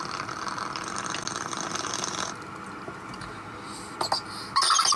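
Water bubbling in a glass dab rig as a dab is drawn through it: a gurgling hiss lasting about two and a half seconds. Near the end comes a short, loud burst of breath as the hit is let out.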